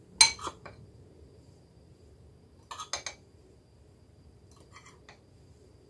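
A metal spoon clinks against a bowl while flour is spooned into a ceramic mixing bowl. There is a quick cluster of clinks about half a second in, another about three seconds in and fainter taps around five seconds.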